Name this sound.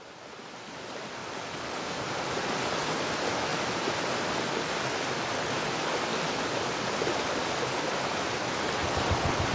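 waterfall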